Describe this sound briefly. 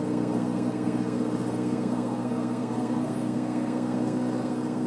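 Tankless gas water heater running with a steady hum.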